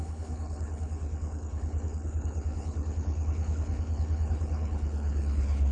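Diesel locomotive hauling a Mugunghwa-ho passenger train approaching: a low engine rumble that grows steadily louder.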